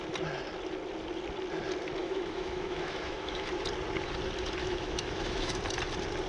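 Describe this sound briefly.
Mountain bike rolling fast down a dirt trail: a steady hum and low rumble with scattered clicks and rattles over the rough ground.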